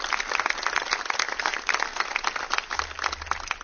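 Audience applauding with dense, irregular hand claps that thin out near the end.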